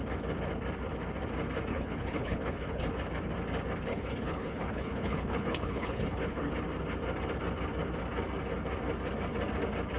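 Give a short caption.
A narrowboat's diesel engine running steadily at low speed, a continuous low drone with a hum.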